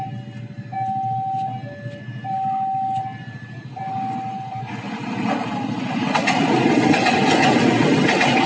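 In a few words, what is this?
level crossing alarm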